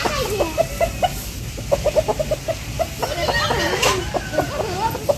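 Domestic chickens clucking, a long run of short repeated notes.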